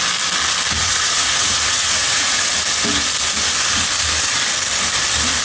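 Freshly added chopped onions sizzling steadily in hot oil in a nonstick pan on a high flame, with a spatula stirring and scraping them a few times.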